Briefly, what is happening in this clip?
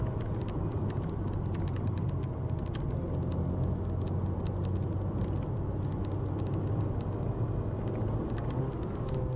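Car engine and road noise heard from inside the cabin while driving, a steady hum whose pitch shifts up and down several times with speed and throttle.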